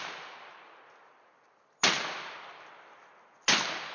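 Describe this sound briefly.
Pistol shots.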